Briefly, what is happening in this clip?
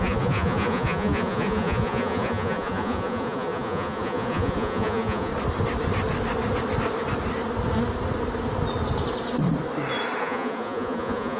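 A colony of honeybees buzzing steadily on the uncovered frames of an open hive.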